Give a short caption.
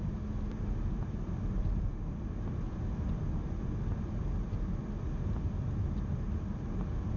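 Steady low road rumble inside a car's cabin as it drives on a rain-soaked highway: tyre noise on the wet pavement and engine hum, with no sudden events.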